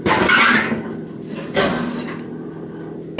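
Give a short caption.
Oven door opened and a heavy cast iron Dutch oven lifted out of the hot oven: scraping and metal knocks.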